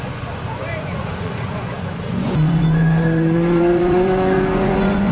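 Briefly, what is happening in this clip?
Car engines running at low revs among the cars.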